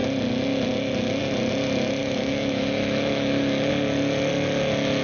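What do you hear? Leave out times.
Diesel pickup trucks in a sled pull, each engine held at high, nearly steady revs under full load.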